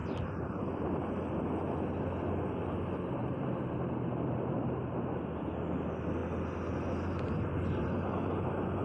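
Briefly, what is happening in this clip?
Honda Revo 110 motorcycle's single-cylinder engine running steadily while riding, under a dense rush of wind on the chest-strapped phone's microphone.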